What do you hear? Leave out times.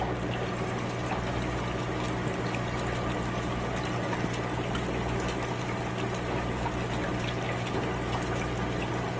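Aquarium filter running: a faint, steady trickle of water with a low hum underneath.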